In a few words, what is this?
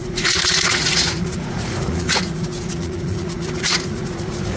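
spray can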